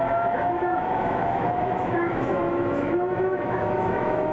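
Sendai Subway Namboku Line 1000-series car's Mitsubishi IGBT-VVVF inverter and traction motors whining, with a slowly rising pitch, over steady wheel and rail running noise, heard from inside the car.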